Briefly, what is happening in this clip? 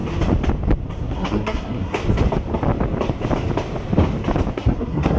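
A passenger train running, heard from a coach window: a steady loud rumble with the clatter of steel wheels over the rail joints.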